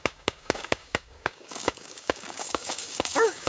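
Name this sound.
chest pounding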